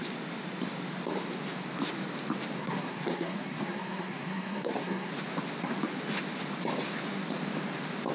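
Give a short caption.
Tennis balls struck back and forth by rackets in a baseline rally.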